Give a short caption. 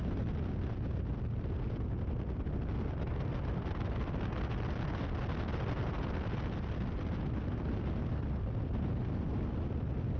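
Rans Coyote light aircraft in cruising flight: a steady engine and propeller drone under heavy wind rush on an outside-mounted camera microphone.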